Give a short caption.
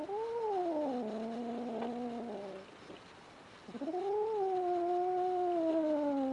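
Kitten giving long, drawn-out threat yowls at another cat.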